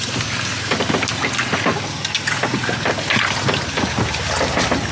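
Irregular clicks, knocks and rattles of a mesh fish trap and its bamboo stick being handled and taken apart in a small wooden boat.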